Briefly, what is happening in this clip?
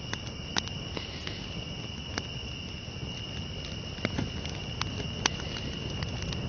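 Ambient sound bed of crickets chirring steadily, with a crackling fire giving irregular sharp pops and snaps, slowly growing a little louder.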